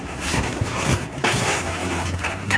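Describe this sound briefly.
Clothing rubbing and scraping against a phone's microphone carried in a pocket, with irregular knocks and scuffs.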